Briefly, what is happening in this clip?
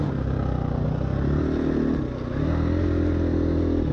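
A KTM 350 EXC-F's single-cylinder four-stroke engine, ridden hard, its revs climbing under throttle and dropping off again over and over.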